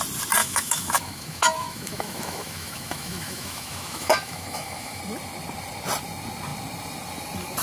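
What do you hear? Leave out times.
Steel cookware clinking and scraping as a pan and its lid are handled over a wood campfire.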